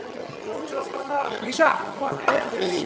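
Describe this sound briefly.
Players' and onlookers' voices calling out and chattering.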